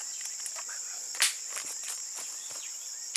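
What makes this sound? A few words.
insects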